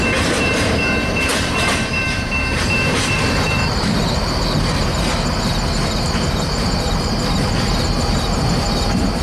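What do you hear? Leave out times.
Freight cars rolling past, wheels clattering on the rails with a steady high squeal.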